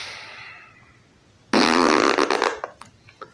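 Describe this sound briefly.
Man blowing raspberries with his lips.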